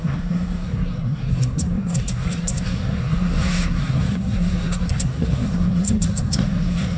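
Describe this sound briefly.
Grooming shears snipping fur on a dog's paw, in quick runs of small sharp clicks separated by pauses, over a steady low hum.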